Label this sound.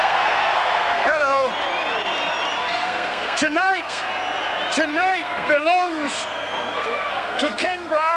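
crowd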